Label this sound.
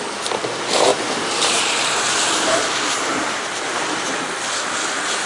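frying pan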